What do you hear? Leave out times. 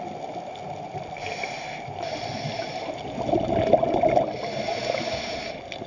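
A scuba diver breathing through a regulator underwater.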